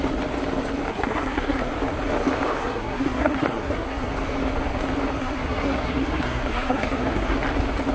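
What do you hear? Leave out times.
Wind and road noise while riding a bicycle, with a steady hum underneath.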